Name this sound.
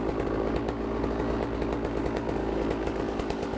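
motorcycle engine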